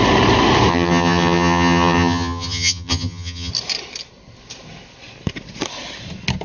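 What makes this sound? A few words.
blower fan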